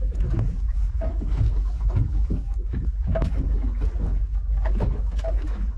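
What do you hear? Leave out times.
Small fishing boat at sea: a steady low rumble, with irregular knocks and slaps on top.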